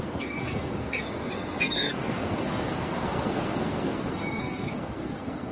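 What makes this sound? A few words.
surf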